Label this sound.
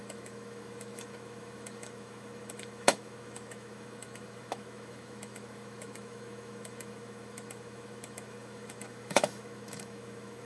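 computer mouse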